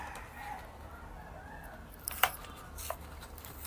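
Hot Wheels blister-card package being torn open by hand: the cardboard backing rips and the plastic blister crackles, with a few sharp cracks, the loudest about two and a half seconds in.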